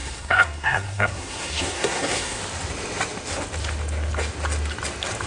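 Manchester terrier puppies squeaking, three short high whimpers in the first second and a half, the second one gliding down in pitch, then faint rustling as the pups shift on their bedding.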